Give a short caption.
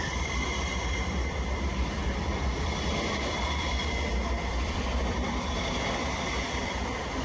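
Sound Transit Link light rail train running along a curved elevated track, its wheels giving a high steady squeal over a low rumble that eases off as it moves away.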